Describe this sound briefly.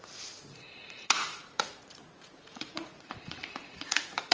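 Thin plastic water bottle crinkling and crackling in irregular bursts as it is squeezed to push salt into a balloon stretched over its mouth.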